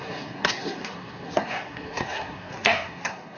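A small kitchen knife dicing red bell pepper strips on a plastic cutting board: irregular, uneven chopping taps as the blade hits the board, one louder tap near the end.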